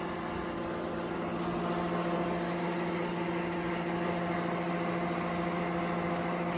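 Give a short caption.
York rooftop gas pack unit running with its belt-driven indoor blower fan turning, a loud steady hum over a whirring noise. The technician hears it as bad, shot fan shaft bearings.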